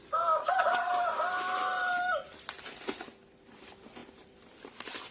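A rooster crowing once: a single call of about two seconds that wavers at the start, then holds level and stops. Afterwards the bubble wrap and plastic mailer crinkle in short bursts as they are handled.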